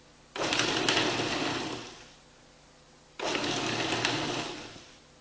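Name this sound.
food processor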